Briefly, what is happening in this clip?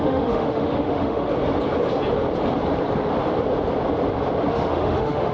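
Steady running noise heard aboard a CPH 'Tin Hare' diesel railmotor travelling at speed: the drone of the engine and the rumble of the wheels on the rails, with scattered faint clicks.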